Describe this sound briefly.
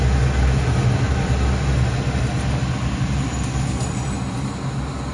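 Kitchen range hood exhaust fan running with a steady low hum.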